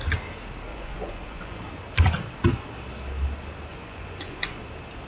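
Sparse keystrokes on a computer keyboard: a light tap near the start, two louder keystrokes about half a second apart in the middle, and two quick soft clicks near the end, with faint room noise between.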